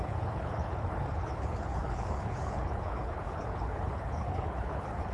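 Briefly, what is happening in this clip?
Outdoor ambience: a steady low rumble with a faint, high, continuous insect trill and a few short high chirps.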